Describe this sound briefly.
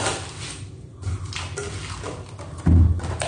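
Gloved hands faintly squishing pork pieces in a thick marinade in a stainless steel bowl.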